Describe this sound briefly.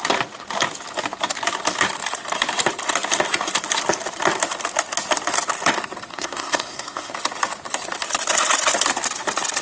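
Gerbil gnawing and tearing cardboard.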